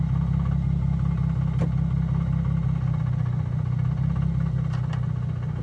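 Infiniti G35's V6 engine idling steadily, heard from underneath the car, with a few faint ticks.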